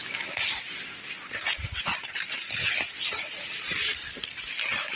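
Rustling and crackling of brush and leaves as someone pushes on foot through dense undergrowth, with small twig snaps and leaves brushing past the camera.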